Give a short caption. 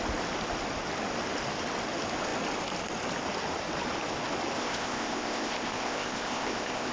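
Shallow rocky stream running, a steady rush of water over stones.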